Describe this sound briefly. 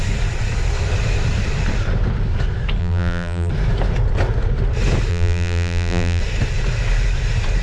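Gravel bike descending a loose dirt-and-gravel trail: Maxxis 40 mm tyres rumbling over the surface, with wind buffeting the handlebar-mounted microphone and scattered knocks and rattles from the bike over bumps.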